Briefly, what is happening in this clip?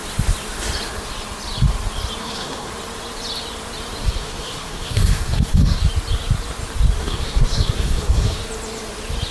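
Bees buzzing around a shrub: a steady hum that comes and goes as they fly past the microphone.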